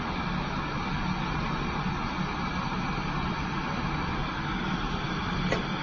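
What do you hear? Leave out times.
Lampworking bench torch burning with a steady hiss while glass is worked in its flame.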